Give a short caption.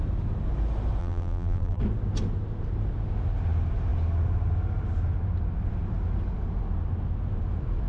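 Wind rumbling on the microphone of a moving bicycle, over the sound of city street traffic.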